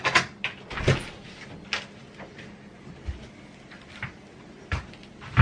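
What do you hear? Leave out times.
Clicks, clunks and knocks of a door being opened and handled: a string of separate sharp knocks.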